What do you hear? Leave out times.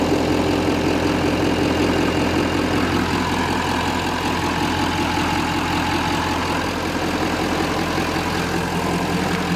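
2012 GMC Sierra 3500HD's 6.6-litre Duramax turbodiesel V8, fitted with an aFe intake, idling steadily with the hood open.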